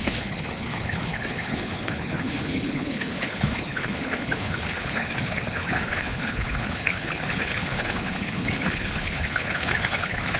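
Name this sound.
water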